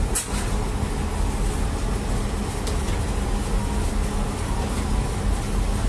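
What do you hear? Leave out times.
Steady low drone of bread-bakery machinery around a large flatbread oven.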